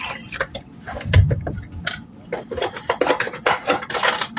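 Kitchen utensils and dishes being handled: a run of light, irregular clicks and clinks, with one dull thump about one and a half seconds in.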